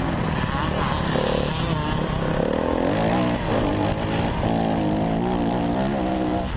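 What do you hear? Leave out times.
Honda CRF250R's single-cylinder four-stroke engine under hard riding, revving up and dropping back again and again as the rider accelerates, shifts and rolls off for turns.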